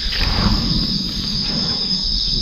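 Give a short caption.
Steady high-pitched drone of a forest insect chorus, with scattered rustles and clicks of leaf litter and twigs being handled.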